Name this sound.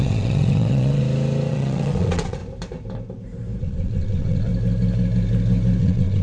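car engine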